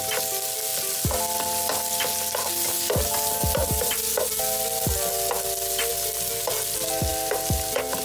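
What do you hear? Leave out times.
Sliced white onion and garlic sizzling in oil in a nonstick frying pan, stirred with a spatula that clicks and scrapes against the pan.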